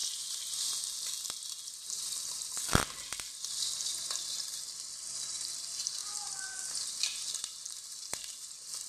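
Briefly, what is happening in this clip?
Hot oil sizzling in a stainless steel pot as diced red onion is cut straight into it: a steady high hiss with scattered sharp clicks.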